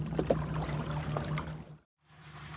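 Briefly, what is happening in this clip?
Small boat motor running with a steady low hum.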